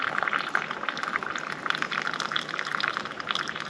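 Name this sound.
pouring water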